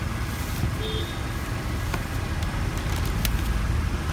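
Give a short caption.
Steady low rumble of passing road traffic, with a few faint clicks over it.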